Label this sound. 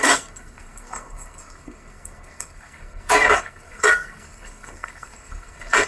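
spatula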